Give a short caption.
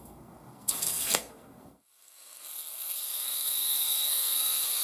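Angle grinder with a thin cut-off disc cutting sheet steel.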